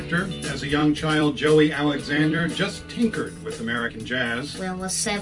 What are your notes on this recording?
Inside the studios at PRI's The World.